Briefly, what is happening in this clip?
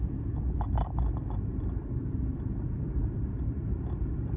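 Steady road and engine rumble heard from inside a moving car, with scattered light clicks and knocks.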